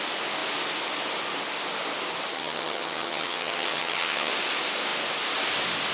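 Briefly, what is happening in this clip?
Heavy storm rain pouring down in strong wind.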